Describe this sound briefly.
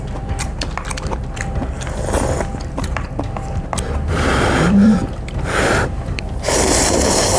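Close-up eating sounds: chewing, with several loud slurps of instant cup ramen noodles and broth.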